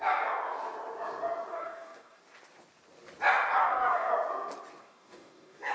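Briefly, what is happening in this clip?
A small dog calling out in drawn-out whining cries.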